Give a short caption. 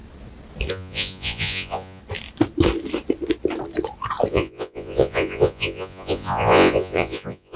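Close-miked chewing and biting of grilled lamb skewer meat.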